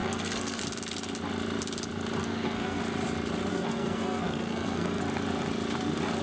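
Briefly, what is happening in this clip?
Bursts of rapid airsoft gunfire, fast runs of sharp clicks, over a steady droning hum like a running engine, with some shouting.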